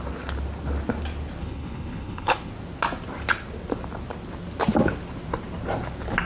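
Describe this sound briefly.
Close-up mouth sounds of a man eating grilled chicken and rice with his hands: irregular wet chewing, biting and lip smacks.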